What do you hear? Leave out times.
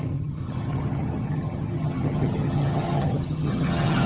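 Small oil-cooled 140cc dirt bike engine revving up and down as the bike rides around.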